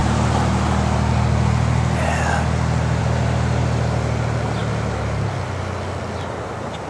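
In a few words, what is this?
car engine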